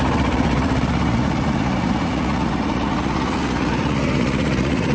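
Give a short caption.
Mahindra 255 DI tractor's two-cylinder diesel engine running steadily under load as the tractor works through deep loose sand. The engine speed rises and falls a few times.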